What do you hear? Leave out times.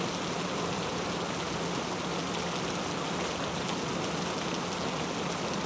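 Steady rain falling on surfaces, an even continuous patter, with a faint steady low tone underneath.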